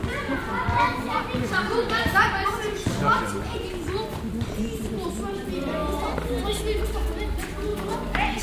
velbert, friedrichstrasse, fussgängerpassage - velbert, friedrichstrasse, fussgaengerpassage
sonntägliche spaziergänger, kinder kicken ball auf kopfsteinpflster im hintergrund gesänge in kirche
soundmap nrw: social ambiences/ listen to the people - in & outdoor nearfield recordings